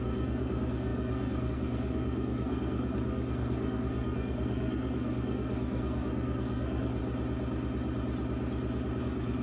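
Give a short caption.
Electric potter's wheel motor running at a steady speed, a constant even hum.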